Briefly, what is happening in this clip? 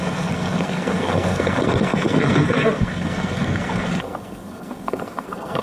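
Toyota Land Cruiser Prado driving slowly through a shallow, rocky river.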